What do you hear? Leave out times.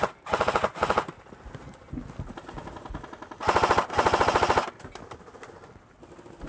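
A&K M249 Para airsoft electric gun firing short full-auto bursts, a rapid, even clatter of the motor and gearbox cycling. There are about eight bursts, with fainter rapid fire from other airsoft guns between them.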